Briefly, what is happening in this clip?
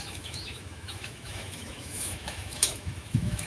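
Close eating sounds of a person working through grilled shellfish: scattered small clicks of shells and a utensil against a plate, with sucking and chewing.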